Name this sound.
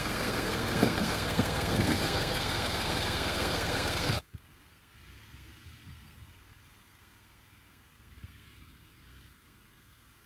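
car engine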